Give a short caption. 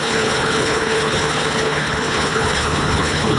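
Farm tractor's diesel engine running steadily as it hauls a loaded trailer through a rice field.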